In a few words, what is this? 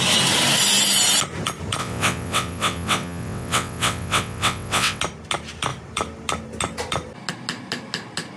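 hammer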